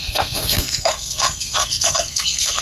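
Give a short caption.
Irregular light clicks and scrapes as hard plastic packing rings are worked along a hydraulic cylinder ram's rod by hand.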